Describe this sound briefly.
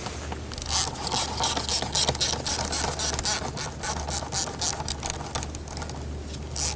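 Ratchet with an 8 mm socket clicking in fast runs as it loosens the worm-gear hose clamps on the engine's air intake tube.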